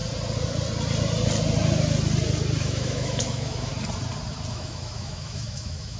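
Low rumble of a passing motor vehicle, swelling about two seconds in and then fading away.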